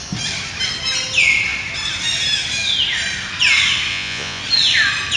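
A run of high calls, each falling quickly in pitch, some overlapping, over a steady low background rumble.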